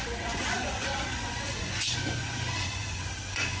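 Billiard-hall ambience: a steady low hum with faint voices in the background, and a few sharp clicks, one about two seconds in and two in quick succession near the end.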